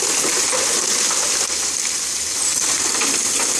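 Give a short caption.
High-pressure water jet from a hose wand spraying steadily against a concrete mixer truck's chute and drum, washing out leftover concrete.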